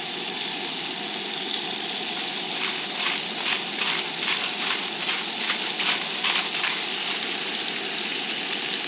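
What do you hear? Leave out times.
Scallops searing in hot oil in a frying pan on a two-burner camp stove.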